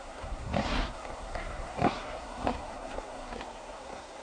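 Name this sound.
pig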